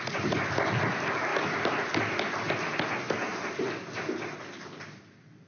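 Audience applauding, with many hands clapping at once. It builds just after the start, holds steady, then dies away over the last couple of seconds.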